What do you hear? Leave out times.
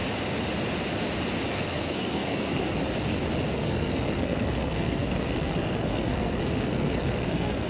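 Ferrari F12berlinetta V12 running at speed, largely buried under a steady rush of wind and road noise on a camera mounted outside the car on its front wing.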